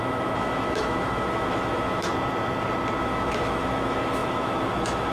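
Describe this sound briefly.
A spoon clicking a few times against a mayonnaise jar while scooping mayonnaise out, over a steady room hum with a faint high tone.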